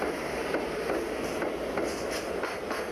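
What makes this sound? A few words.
freight train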